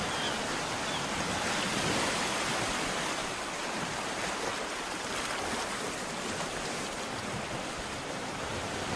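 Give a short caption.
Waterside outdoor ambience: a steady rush of wind and waves with no tune or voice.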